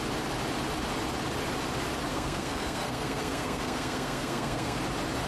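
Steady, even hiss of room noise with nothing standing out.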